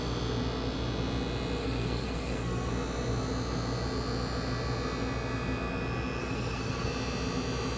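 Skate-sharpening machine running steadily, its grinding wheel and dust extraction humming and hissing. A hockey skate blade is drawn slowly along the wheel for the finishing pass.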